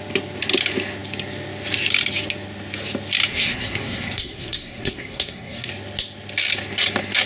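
Ratchet wrench with a 10 mm socket clicking in short bursts as it undoes the ignition coil pack bolts, with a few sharper metallic ticks about halfway through.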